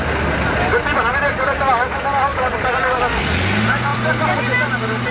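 Crowd of many voices shouting over one another, with a vehicle engine running underneath that revs up about three seconds in and holds at the higher speed.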